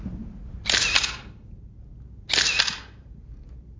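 SLR camera shutters firing in two short, rapid runs of clicks, about a second in and again a second and a half later.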